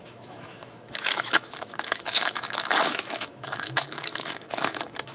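Foil wrapper of a 2013 Tribute baseball card pack being torn open and crinkled in the hands: a run of crackling from about a second in until about five seconds in.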